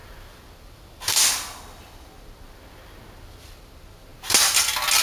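Cyma CM.048SU battery-powered airsoft AKMSU firing: one sharp shot about a second in, then another sharp shot near the end followed by a longer, louder stretch of noise.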